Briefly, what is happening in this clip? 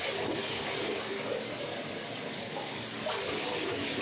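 Bathtub tap running steadily into the tub, with water scooped in a plastic cup and poured over a wet dog to rinse her.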